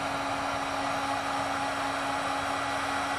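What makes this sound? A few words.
heat gun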